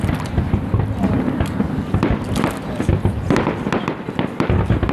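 Fireworks display: a dense, irregular run of shell bursts, bangs and crackles, several a second.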